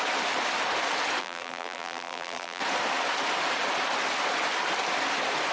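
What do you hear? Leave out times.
Fast-flowing spring-fed water rushing and splashing, churning into white foam; a steady, unbroken rush.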